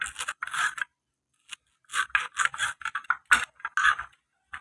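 Kitchen knife chopping a bunch of green beans into small pieces on a wooden cutting board: a quick run of short cuts, a pause of about a second, then another run of cuts and one last cut near the end.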